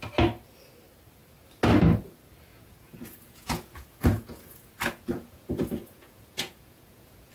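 A few dull knocks and taps from hands folding and pressing a sheet of flatbread against a metal baking tray, the loudest about two seconds in.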